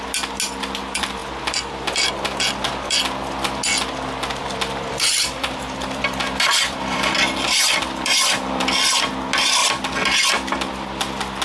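Steel file scraping along a freshly quenched leaf-spring knife blade in a file test for hardness. It starts with short, quick strokes and moves to slower, longer and louder strokes in the second half. The test leaves the smith unsure whether the blade has hardened.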